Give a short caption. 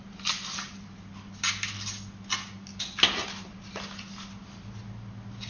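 Sharp, irregular clicks and snaps from hand work on leaves.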